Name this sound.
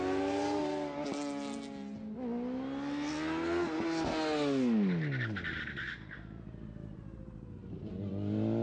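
motorcycle engine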